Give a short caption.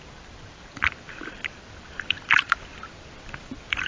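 Small waves lapping and splashing against a waterproof camera housing at the sea surface, with a few sharp short splashes or knocks.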